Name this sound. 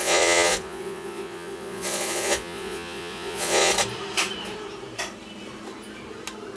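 sewing machine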